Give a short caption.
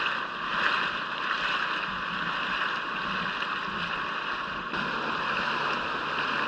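Steady rush of water and wind noise heard from a small boat moving slowly on calm water.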